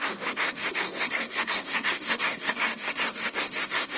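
Hand saw cutting through a live waru (sea hibiscus) branch in quick, even back-and-forth strokes, about six a second.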